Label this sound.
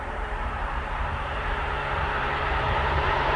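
freight train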